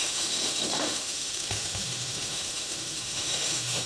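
Butter sizzling steadily in a hot frying pan under slices of garlic bread, with a few light taps of a wooden spatula against the pan in the first couple of seconds.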